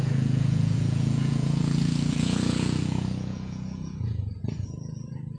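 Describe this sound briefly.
A passing motor vehicle.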